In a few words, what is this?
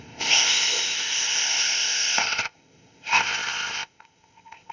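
cordless drill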